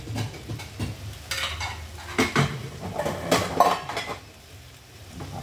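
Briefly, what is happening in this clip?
Plates clinking and clattering as they are taken down from a cabinet and stacked on a kitchen counter: a string of short, sharp clinks, a few close together.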